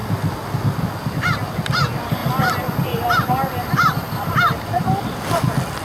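A bird calling in a run of about six honking calls, roughly two a second, each rising and falling in pitch, with a fainter wavering call beneath them.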